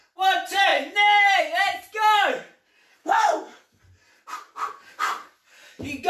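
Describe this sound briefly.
A man's voice in short, strained calls of a few syllables each, separated by gaps with breathing and a few light knocks.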